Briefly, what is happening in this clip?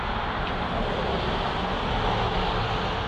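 Road traffic noise with a car driving past.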